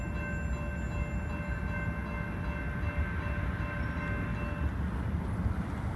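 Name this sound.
train horn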